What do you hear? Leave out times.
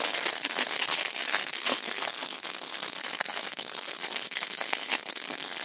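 Handheld electric router cutting a deep mortise in wood.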